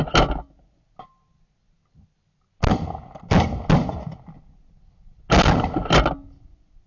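Shotgun volley at passing Canada geese: about seven loud shots in three quick bursts, two near the start, three about three seconds in, and two about five and a half seconds in.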